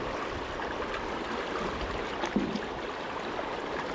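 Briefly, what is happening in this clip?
Birds chirping in two bursts over a quiet river.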